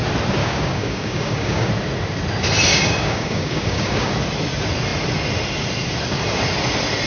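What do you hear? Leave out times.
Freight train of enclosed auto rack cars rolling past, its steel wheels rumbling and clicking steadily over the rails.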